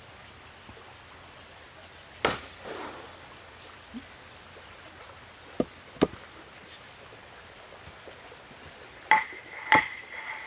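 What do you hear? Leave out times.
Axe chopping and splitting a short log section: sharp single blows into the wood at irregular intervals, about a dozen in all.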